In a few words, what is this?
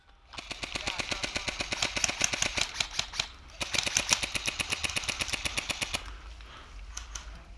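airsoft rifle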